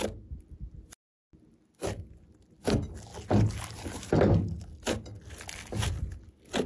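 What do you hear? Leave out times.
Hands squeezing, poking and stretching a thick glossy slime in a glass bowl.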